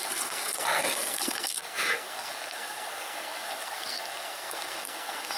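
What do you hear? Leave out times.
Shallow river water running steadily over stones.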